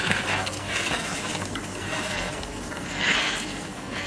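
Slalom skis carving on packed snow: a scraping swish of the edges with each turn, coming about once a second.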